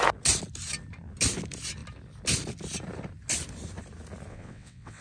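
A snow shovel scraping and tossing snow, then short crunches of dry, cold snow, about one a second.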